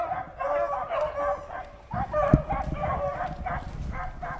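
A pack of rabbit hounds baying and yelping as they run a rabbit, many short cries overlapping. A low rumble and a single thump come in about halfway.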